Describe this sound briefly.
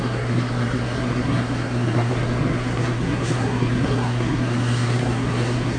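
Steady low electrical hum of reef aquarium pumps.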